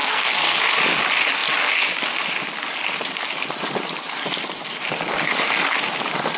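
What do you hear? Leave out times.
Mountain bike rolling fast over a loose, rocky dirt trail.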